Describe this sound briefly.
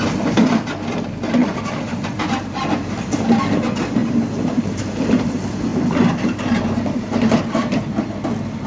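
HİDROMEK backhoe loader's diesel engine running steadily while the rear backhoe bucket works through gravel and soil in a trench. Frequent irregular knocks and clanks of the bucket and digging arm against stones sit over the engine drone.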